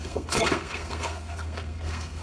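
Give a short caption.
Large pages of an oversized Red Book (Liber Novus) facsimile turned by hand: a few brief paper swishes.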